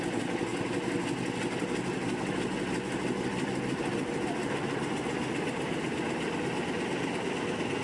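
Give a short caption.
An engine running steadily, a dense unchanging drone.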